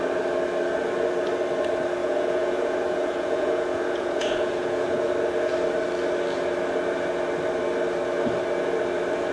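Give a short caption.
Laboratory test apparatus running with a steady motor hum made of several held tones over a whirring noise.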